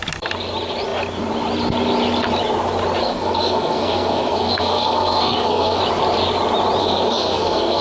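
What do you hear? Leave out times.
Many small birds chattering and chirping continuously, with a low steady hum underneath and a few sharp clicks scattered through.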